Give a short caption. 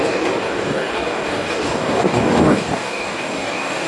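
Jet aircraft engines running: a steady rumble under a high, steady whine.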